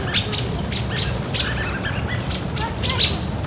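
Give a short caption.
A flock of American robins calling from a bare tree.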